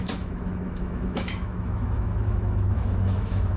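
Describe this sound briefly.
Hydraulic floor jack being let down under a front suspension control arm, with a few sharp metal clicks and clunks as the hub and knuckle assembly drop, over a steady low hum.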